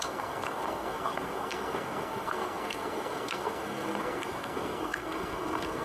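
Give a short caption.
Close-up eating sounds of a person chewing shrimp and noodles.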